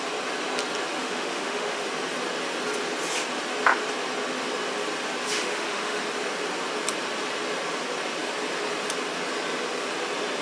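Steady background hum with a few faint, short clicks spread through it; the sharpest comes about four seconds in. The clicks fit a screwdriver turning the governor spring adjusting nut of a Bosch P injection pump notch by notch.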